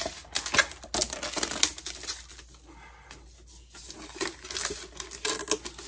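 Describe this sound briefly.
Clear plastic wrap crinkling and tearing as it is peeled off a hard plastic laptop shell case, in irregular crackles.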